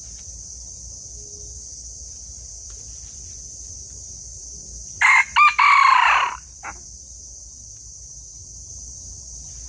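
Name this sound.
rooster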